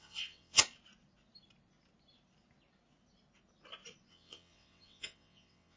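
Small craft scissors snipping through cardstock: a few separate, sharp snips, the loudest about half a second in and fainter ones around three and a half to four and a half seconds in.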